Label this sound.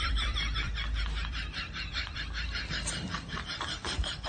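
insects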